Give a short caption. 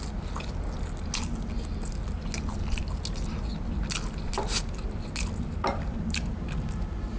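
A person chewing and biting into braised pork spare ribs, with scattered short sharp clicks throughout.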